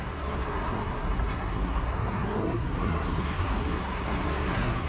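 Steady road traffic at a city intersection, with a transit bus driving past close by.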